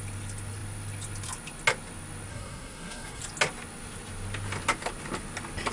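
Water poured from a plastic jug into a pan of sauce on the stove, with a few sharp clicks from the plastic jug over a low hum.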